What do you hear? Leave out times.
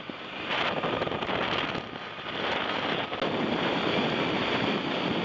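Wind buffeting the microphone of a moving moped, mixed with road and traffic noise.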